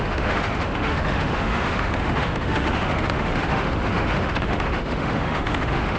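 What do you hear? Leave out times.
Wind rushing over the microphone of a camera on a moving vehicle, mixed with road and engine noise: a loud, steady rush with no breaks.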